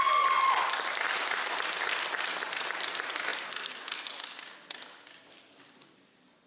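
Audience applauding, with one voice holding a long cheer over the first second; the clapping dies away after about five seconds.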